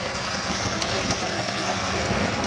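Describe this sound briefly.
B-25 Mitchell bomber's twin radial engines running steadily as it rolls along the runway.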